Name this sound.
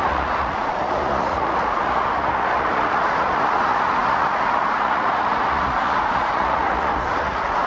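road traffic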